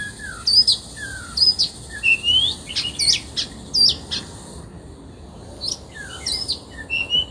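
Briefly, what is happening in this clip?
Oriental magpie-robin singing.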